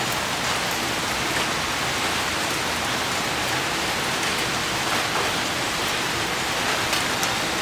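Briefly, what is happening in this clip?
Steady even hiss of outdoor background noise, with a few faint clicks.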